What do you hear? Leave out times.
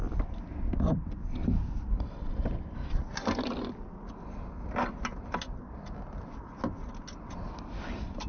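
Fishing gear being handled and set up: irregular clicks, clinks and knocks of metal and plastic parts.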